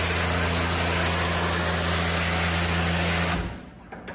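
Kränzle 1622 TS electric pressure washer running with a foam cannon: a loud hiss of foam spraying over a steady motor hum. Both cut off together a little under three and a half seconds in as the spraying stops.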